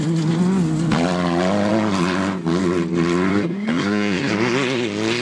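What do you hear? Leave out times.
Off-road desert race buggy's engine revving hard as it passes close by, the pitch rising and falling again and again as the throttle is worked over the rough dirt course.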